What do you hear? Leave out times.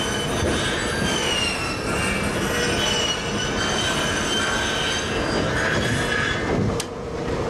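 Steam-powered sawmill at work: the circular head saw whines as it cuts a log on the carriage, its pitch sagging and recovering under load. Sharp clanks from the carriage and setworks come now and then.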